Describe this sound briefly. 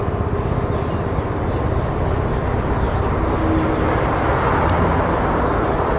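Steady low mechanical hum.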